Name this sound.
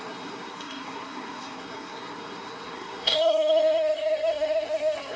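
bell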